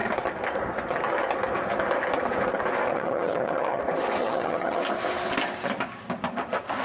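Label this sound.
skateboard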